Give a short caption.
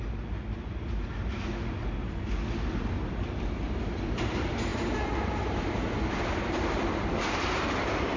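New York City subway train running through the station.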